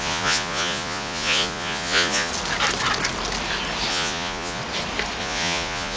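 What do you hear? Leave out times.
A boxer puppy and a Belgian Tervuren play-fighting, with scuffling and short whining and yipping calls.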